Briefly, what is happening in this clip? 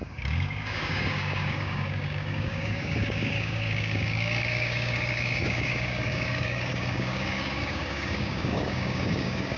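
Yanmar AW82V combine harvester's diesel engine running, its note rising and falling several times as it works under load with a heavy pile of rice sacks, with a few sharp knocks along the way.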